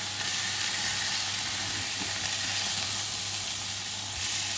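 Rump steaks sizzling steadily in a hot cast-iron grill pan as they are turned over with tongs, the hiss swelling slightly as they are laid back onto the ridges near the end.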